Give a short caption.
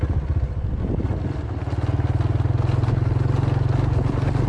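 A small motorboat's engine running steadily.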